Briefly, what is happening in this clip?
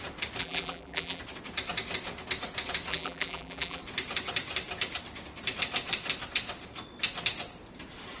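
Typing on a keyboard close to the microphone: rapid runs of keystroke clicks, broken by a few brief pauses.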